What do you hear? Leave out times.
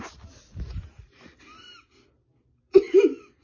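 A child's high-pitched voice making short excited squeals and gasping, laughing sounds in bursts, without clear words, with pitch gliding up and down.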